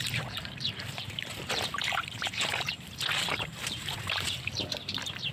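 Shallow water splashing and trickling in short, irregular bursts.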